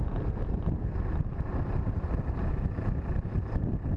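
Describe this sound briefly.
Motorcycle engine running steadily under way, mixed with wind rushing over the microphone.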